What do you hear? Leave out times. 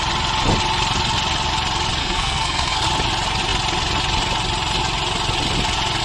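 Small engine of a riding-type rice transplanter running steadily while the machine travels through a muddy paddy planting seedlings.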